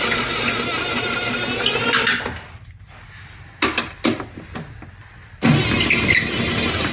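Snap-on impact driver running bolts in to tighten them: two runs of steady motor whine, the first about two and a half seconds, the second just under two seconds, with two sharp clicks between them.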